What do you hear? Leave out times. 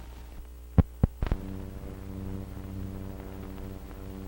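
Steady hum with its overtones from the soundtrack of blank film leader running through a projector.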